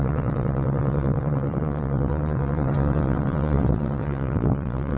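Steady engine and road noise of a car driving, heard from inside the cabin, with a strong low drone.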